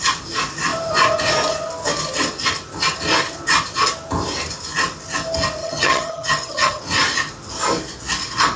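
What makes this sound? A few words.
spoon stirring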